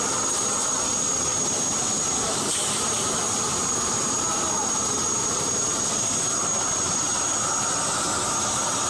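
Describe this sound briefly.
Steady industrial machinery noise of a pipe-welding plant, with a constant high-pitched whine over it.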